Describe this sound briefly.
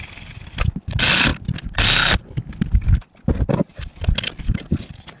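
Clicks, knocks and scrapes of metal parts and hand tools being handled during engine reassembly.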